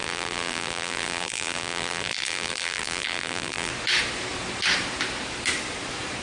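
A stainless steel ladle pressing pickled vegetables down into a glass jar of brine and clinking against the glass. A dozen or so sharp clinks come irregularly from about a second in, over a faint steady hiss.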